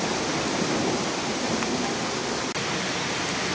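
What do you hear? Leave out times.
Heavy rain pouring onto a flooded street: a steady rushing hiss of rain and running water.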